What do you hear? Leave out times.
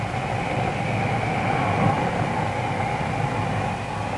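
Steady hiss and hum of an old optical film soundtrack with no narration, an even noise with a faint wavering drone.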